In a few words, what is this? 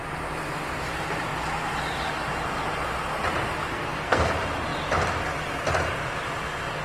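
engine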